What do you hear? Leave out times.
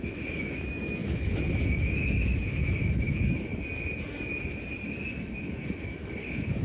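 Flatcars of a military freight train rolling past: a low rumble that swells and fades as cars go by, with a few sharp knocks from the wheels and a steady high-pitched squeal throughout.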